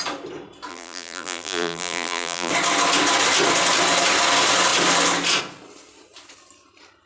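Sewing machine stitching a zip onto fabric: a run of fast, even stitching strokes for about four seconds, starting a little under one and a half seconds in and then slowing to a stop. A few light clicks come before it.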